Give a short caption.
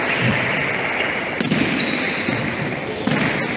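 Table tennis balls clicking on tables and bats, over a steady hubbub of voices in a large sports hall.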